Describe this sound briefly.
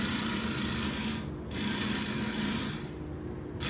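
Steady rasping hiss from a video playing on a smartphone's speaker.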